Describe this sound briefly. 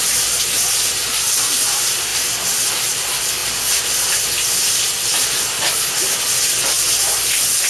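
Hand wet-sanding with 1500-grit paper on a hard pad, rubbing over the gloss black paint of a motorcycle side cover: a steady scratchy hiss of paper on paint, with louder strokes now and then. This is color sanding of fresh paint to level orange peel and a slight run.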